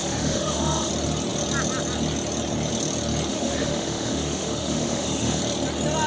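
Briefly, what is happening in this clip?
Outrigger boat's engine running steadily under way, a constant low drone with no change in speed.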